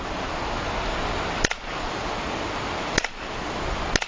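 Two pieces of wooden board slapped together by hand, making sharp, sudden cracks: three claps at uneven intervals, plus the tail of one at the very start. They are struck as impulse sounds for timing an echo.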